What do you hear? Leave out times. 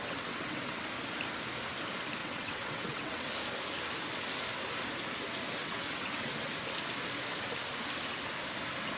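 Steady flowing water of a stream.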